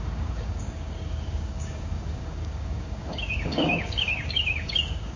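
A small bird sings a quick run of about five chirps, each falling in pitch, a little past the middle. Under it is a steady low outdoor background rumble.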